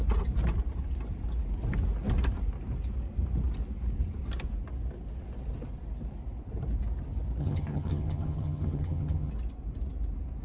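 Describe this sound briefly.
Car interior while driving over a rough dirt road: a steady low rumble of engine and tyres, with scattered small knocks and rattles from the bumps.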